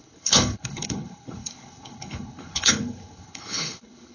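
A screwdriver prying small wooden door supports off a wooden sauna frame: sharp wooden cracks and clicks, the loudest about half a second in and another near three seconds, with a brief rustle shortly before the end.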